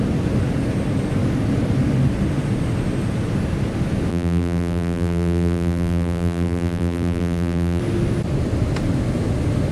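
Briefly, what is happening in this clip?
Steady rushing cabin noise inside a jet airliner on its descent toward landing.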